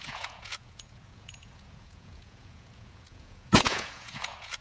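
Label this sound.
rifle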